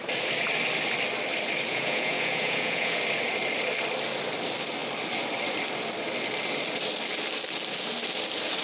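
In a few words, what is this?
frying oil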